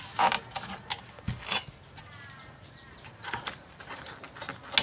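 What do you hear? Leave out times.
Scattered clicks and knocks of gloved hands working inside an opened inverter welding machine, pulling plug-in wire connectors off the boards and shifting the metal-and-plastic housing.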